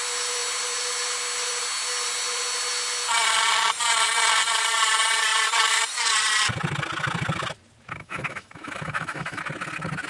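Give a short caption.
A handheld rotary tool with a small burr runs with a steady high whine as it grinds inside a white oak saxophone mouthpiece, shaping the baffle.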